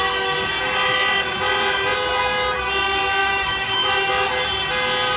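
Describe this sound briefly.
Many car horns honking together in long, overlapping blasts at several different pitches, sounding continuously in celebration, with voices shouting underneath.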